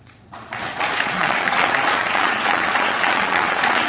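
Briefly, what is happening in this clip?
Audience applauding.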